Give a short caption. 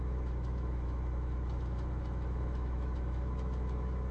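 Dump truck's diesel engine heard from inside the cab, rolling slowly at low revs.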